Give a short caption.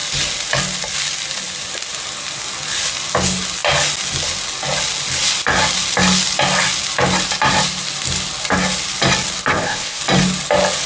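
Sliced red onion and garlic sizzling in oil in a non-stick frying pan while a wooden spoon stirs them, scraping and tapping against the pan again and again.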